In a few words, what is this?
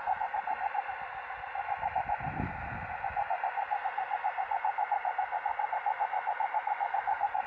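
radio signal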